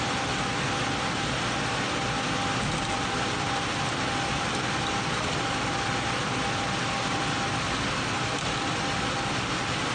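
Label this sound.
machine hum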